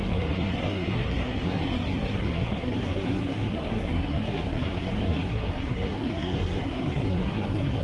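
Korail Mugunghwa-ho passenger cars rolling past along a station platform, giving a steady running noise of wheels on rail that holds even throughout.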